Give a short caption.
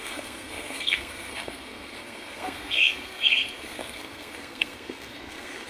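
A bird chirping faintly: about four short high chirps scattered over a quiet background.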